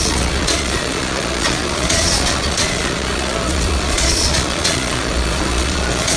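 High-speed cotton bud making machine running: steady mechanical clatter over a low hum. Sharp knocks come in pairs about every two seconds, with short hissing puffs in between.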